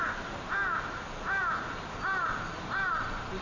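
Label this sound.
crow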